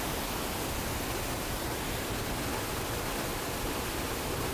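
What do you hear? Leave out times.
Steady, loud rush of water falling down a waterfall over 40 m high: an even hiss spread across all pitches.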